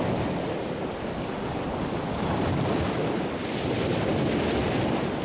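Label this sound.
wind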